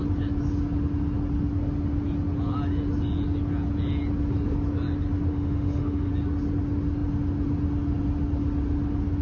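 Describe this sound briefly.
Truck engine and road noise heard inside the cab while driving, a steady loud drone with a constant hum that holds one pitch throughout, with intermittent talking over it.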